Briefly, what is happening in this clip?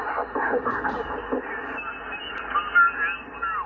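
Yaesu FT-710 HF transceiver's receiver audio as the VFO is tuned across the 40-metre band in LSB: narrow, tinny single-sideband voices slide up and down in pitch as each station is tuned through, on a band crowded with stations packed close together.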